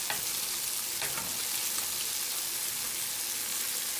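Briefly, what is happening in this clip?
Cottage cheese balls deep-frying in oil in a cast iron skillet.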